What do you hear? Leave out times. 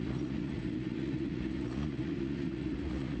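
Steady cabin noise inside a Boeing 787-8 airliner taxiing: the engines at taxi power give a low, even drone with a steady hum.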